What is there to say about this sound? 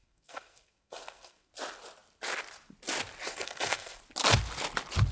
Sound effects > Human sounds and actions
walking in the forest (stereo)
Walking at moderate speed in the forest Location: Poland Time: November 2025 Recorder: Zoom H6 - XYH-6 Mic Capsule